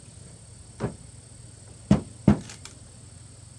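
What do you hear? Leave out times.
A hand tool striking wood: an irregular series of sharp knocks, about thirty blows.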